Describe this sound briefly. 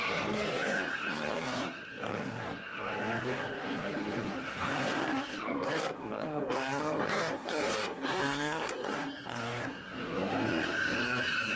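Car engines revving up and down hard as cars drift, with tyres skidding across snow.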